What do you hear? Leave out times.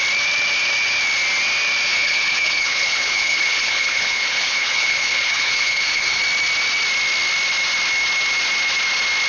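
Brushless motors and 2-inch propellers of a GEPRC Cygnet FPV drone whining steadily at a high, nearly constant pitch in flight, over a steady hiss of air.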